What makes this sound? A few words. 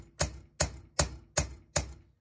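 hammer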